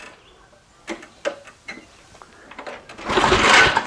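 A few light clicks and knocks, then near the end the recoil starter cord of a push lawn mower is yanked hard: a loud rasping whirr of the rope pulling out and the engine turning over, lasting under a second. The pull ends with the worn starter rope snapping, and the engine does not start.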